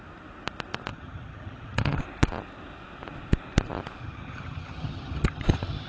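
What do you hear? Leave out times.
Wheels of an approaching EF65 electric locomotive hauling a DD55 diesel locomotive clacking over rail joints.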